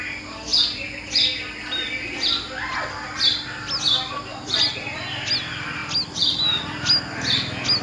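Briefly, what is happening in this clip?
A small bird chirping over and over.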